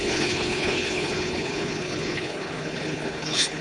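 Steady low hum of an idling vehicle engine, with a brief higher sound near the end.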